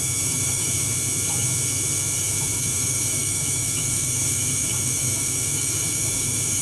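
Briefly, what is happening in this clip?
Small liquid-circulation pump running steadily in a bucket of water, with a low hum.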